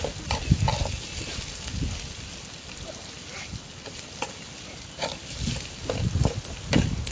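A metal ladle scraping and clinking in a wok as eel stir-fried with ginger sizzles, with irregular sharp clicks over a steady hiss.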